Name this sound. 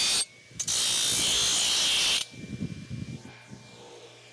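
grinder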